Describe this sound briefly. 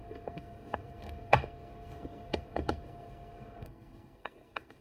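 Clicks, taps and knocks of the hard plastic motor housing of a Milwaukee cordless magnetic drill being handled and fitted to its gearbox on a workbench.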